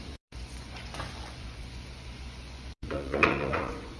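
Metal door of a rug-drying centrifuge drum being shut and clamped, with a short clatter near the end, over a steady low hum.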